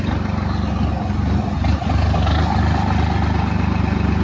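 Swaraj tractor's diesel engine running steadily while the tractor is driven along, heard from the driver's seat, with a brief dip just before halfway.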